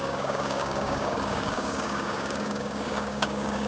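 Steady low engine drone with a constant pitch, and a single sharp click about three and a half seconds in.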